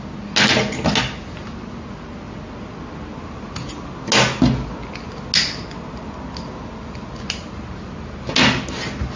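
Several short, sharp clicks and light metallic rattles of small nails and tools being handled on a string-art board.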